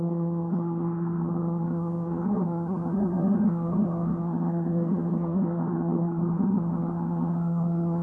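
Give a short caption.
Three gongs played with a mallet, their many overlapping tones blending into one steady, sustained wash with a strong low hum.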